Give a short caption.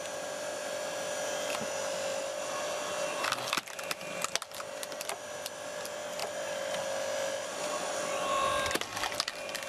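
Ryobi electric hydraulic log splitter working, its motor humming steadily as the ram forces logs onto the wedge, with the wood cracking and splitting in repeated sharp snaps.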